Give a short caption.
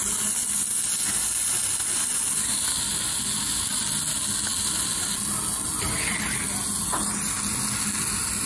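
Pieces of meat sizzling on a hot iron grill grate and cast-iron serving plate: a steady frying hiss.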